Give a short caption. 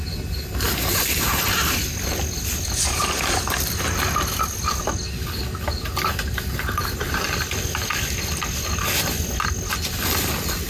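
Insects trilling: one steady, fast-pulsed high chirp.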